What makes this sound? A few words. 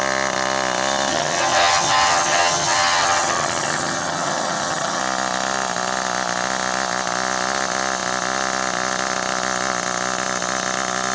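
chainsaw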